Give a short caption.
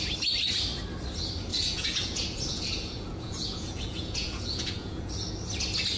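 Small birds chirping in short, high calls, coming irregularly and often, over a faint steady low rumble.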